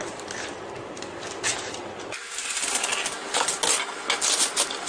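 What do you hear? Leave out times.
Parchment paper being cut and fitted into two bread tins: crinkling paper with many scattered clicks and knocks against the tins.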